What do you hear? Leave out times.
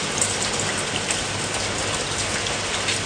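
Steady rain falling.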